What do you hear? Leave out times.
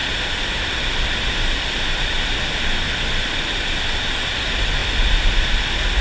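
Fast mountain stream rushing over rocks, a steady hiss of water.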